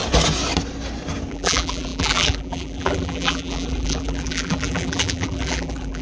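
Cardboard trading-card box being opened and handled: flaps and sleeve rustling and scraping, with scattered sharp clicks and taps, the loudest a little under one and a half seconds in.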